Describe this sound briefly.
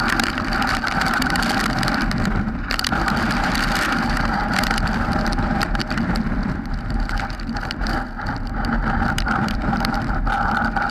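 Strong wind and rain rushing over the camera's microphone, a loud steady noise that dips briefly a few times.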